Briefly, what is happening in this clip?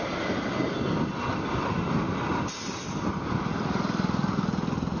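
Heavily loaded diesel lorries driving past one after another, with steady engine rumble and tyre noise on the road.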